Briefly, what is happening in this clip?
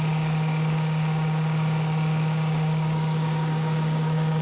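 Electric motor of a homemade wooden jointer running steadily, driving the cutterhead through a belt and pulleys, with a loud, even hum and little vibration.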